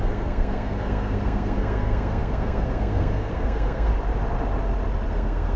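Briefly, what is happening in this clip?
Triumph Tiger Explorer 1200's three-cylinder engine under way, with wind and road noise.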